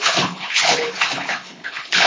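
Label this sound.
bathwater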